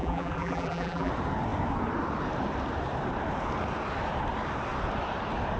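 Steady rush of road traffic on a dual carriageway.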